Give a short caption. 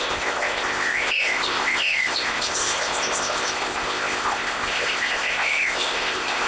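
Steady rush of running water, with a few short high chirps over it. It starts suddenly.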